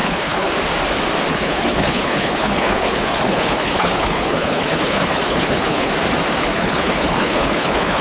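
Steady rushing noise of wind buffeting the microphone, with one short click about four seconds in.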